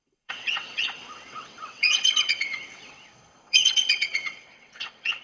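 Recorded bald eagle call, the wimpy kind: quick, high-pitched chittering notes in three or four short runs, starting about half a second in.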